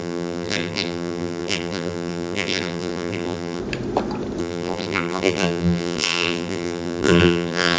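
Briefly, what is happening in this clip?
A squeeze bottle of hot sauce shaken and squeezed over a glass bowl of noodles: scattered faint clicks and taps.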